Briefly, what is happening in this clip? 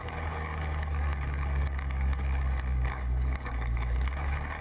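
Quad bike engine running on a dirt track, a steady low engine note that shifts in pitch a couple of times.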